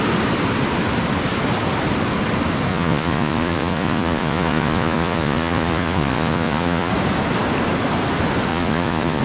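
River water flowing, a steady, unbroken rush.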